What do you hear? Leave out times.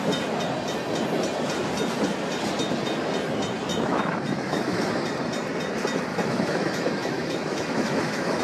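Ethanol tank cars of a freight train rolling steadily past, a continuous rumble of steel wheels on the rails with occasional louder clacks.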